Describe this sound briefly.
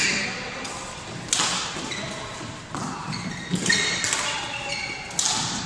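Badminton rally.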